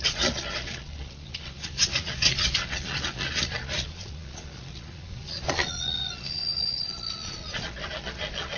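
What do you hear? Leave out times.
Kitchen knife slicing through a ripe jackfruit.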